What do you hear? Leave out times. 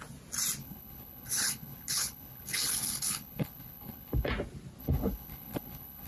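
Coloured pencils being handled.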